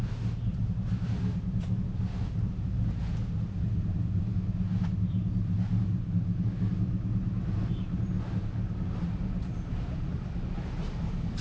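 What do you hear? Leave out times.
A motor vehicle's engine running steadily nearby.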